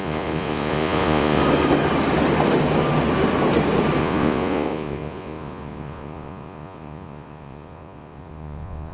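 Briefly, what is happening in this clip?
A V/Line VLocity diesel railcar set passes at speed, its engine and wheel noise building to a loud peak with a faint falling whine.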